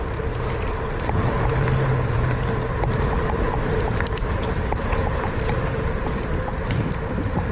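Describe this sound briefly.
Wind buffeting the microphone of a handlebar camera on a moving bicycle, with a steady hum underneath.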